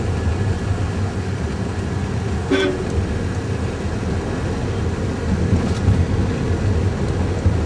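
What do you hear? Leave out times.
Steady engine and road noise heard from inside a moving car's cabin.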